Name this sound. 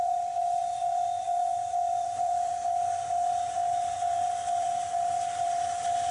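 level crossing bell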